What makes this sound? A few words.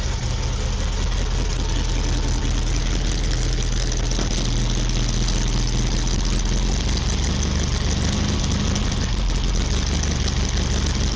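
engine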